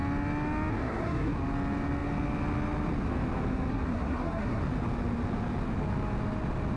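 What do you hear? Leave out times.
Suzuki GSX-R 750's inline-four engine running under load while being ridden through gear changes.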